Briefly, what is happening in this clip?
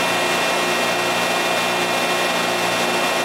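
Hydraulic power unit of a 1018-ton hydraulic press running under load during a press cycle: a steady motor-and-pump hum with a whine.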